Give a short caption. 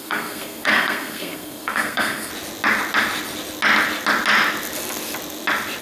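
Chalk writing on a blackboard: quick clusters of sharp taps and short scrapes as each letter and symbol is formed, coming in bursts with brief pauses between them.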